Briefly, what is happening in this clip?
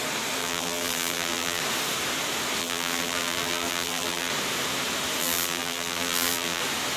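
Rows of Savio automatic cone-winding machines (autoconers) running in a textile mill: a steady loud rushing noise with a constant low hum, and a few short high ticks now and then.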